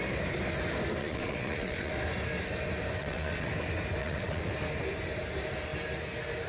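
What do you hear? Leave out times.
Freight train's covered hopper cars and a tank car rolling past: a steady rumble of steel wheels on the rails, with a faint thin squeal from the wheels running through it.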